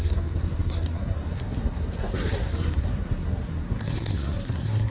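Steady low rumble of wind buffeting the microphone, with a few short high hissy bursts on top, the longest about four seconds in.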